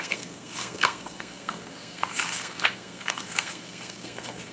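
Pages of a children's picture book being flipped and smoothed by hand: an irregular string of short papery rustles and flicks.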